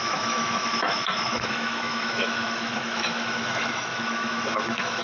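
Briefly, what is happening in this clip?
Short metallic clinks and knocks as the parts of a Sauer-Danfoss hydraulic drive motor are handled during disassembly: its splined shaft and housing plate moved against the casing and the workbench. About eight of them.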